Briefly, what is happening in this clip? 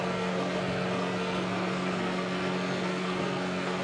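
Just Aircraft Highlander's engine and propeller running steadily in flight, heard from inside the cockpit as a constant drone with a strong low hum.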